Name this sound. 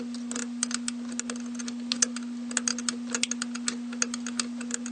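wrench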